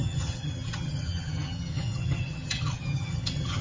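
A washing machine running, with a steady low hum and a high whine that slowly falls in pitch. A few short crisp crunches of raw cucumber being chewed sound over it in the second half.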